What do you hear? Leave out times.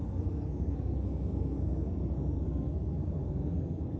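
Airliner cabin noise in flight: a loud, steady low rumble that starts abruptly and holds without change.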